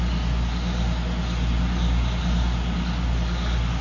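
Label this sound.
machine hum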